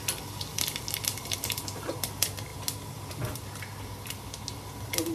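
Cumin seeds crackling in hot mustard oil at the start of a tadka (tempering): irregular sharp pops, several a second, over a steady low hum.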